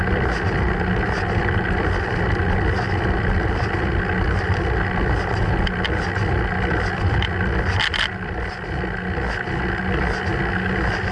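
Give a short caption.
Steady wind and road rumble on the microphone of a Sony HDR-AS15 action camera mounted on a moving bicycle, with a few clicks.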